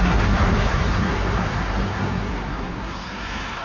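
Dramatic background score ending on a low sustained drone that fades steadily away.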